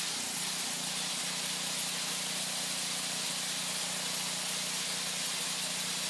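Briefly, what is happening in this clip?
Briggs & Stratton 8hp OHV single-cylinder engine on a Craftsman snowblower, just started with a little choke, running steadily and loud.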